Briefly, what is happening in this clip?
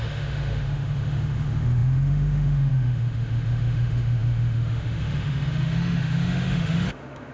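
Toyota FJ Cruiser's V6 engine running at low speed on a dirt track, growing louder as it comes close, its pitch rising and falling a little with the throttle.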